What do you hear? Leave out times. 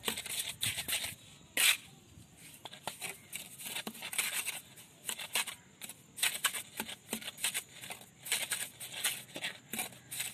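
Steel mason's trowel scraping and pressing wet mortar into the joints between bricks and spreading it over their tops: many short, irregular scraping strokes.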